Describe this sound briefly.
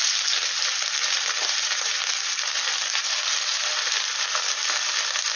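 Mutton mince kebabs shallow-frying in hot oil in a frying pan: a steady, even sizzle.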